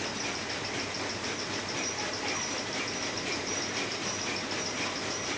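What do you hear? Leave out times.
Biscuit packing line running: its vibratory feeder and conveyors make a loud, steady, fast rattle as the biscuits are shaken along the chutes, with a thin high-pitched whine over it.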